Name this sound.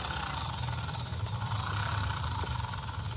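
RC car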